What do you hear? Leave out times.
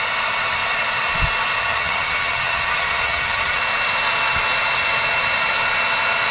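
Electric heat gun running steadily, its fan blowing with a thin, steady high whine as it shrinks heat-shrink tubing over crimped wire terminals.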